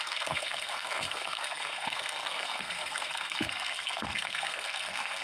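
Shallow river water flowing and trickling steadily, with a few soft low thumps.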